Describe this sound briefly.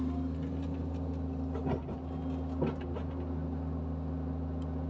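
Diesel engine of a Bobcat E45 mini excavator running steadily, heard from inside the cab.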